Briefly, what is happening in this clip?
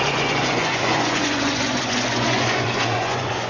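Hawker Hurricane and Supermarine Spitfire fighters' piston engines running loud on a low pass, the engine note falling steadily in pitch as the aircraft go by.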